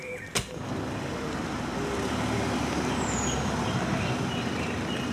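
A sharp knock just under half a second in, then an Audi sedan driving slowly up: a steady low engine and tyre noise.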